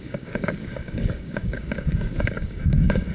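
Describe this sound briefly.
Footsteps crunching irregularly through dry grass and crusted snow.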